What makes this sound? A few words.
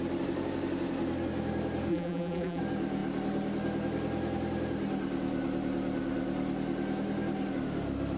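car exhaust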